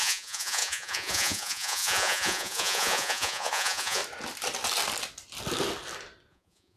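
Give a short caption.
Clear plastic wrapping crinkling and crackling as a stack of game cards is worked out of it.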